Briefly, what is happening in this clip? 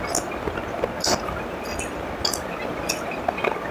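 Close-miked mouth sounds of a person chewing a mouthful of food.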